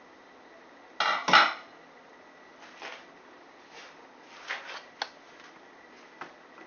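Metal kitchenware clattering: a loud double clatter about a second in, then a few lighter knocks and clinks.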